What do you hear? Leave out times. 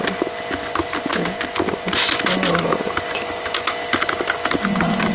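Typing on a ThinkPad-style laptop keyboard: a run of irregular soft key clicks.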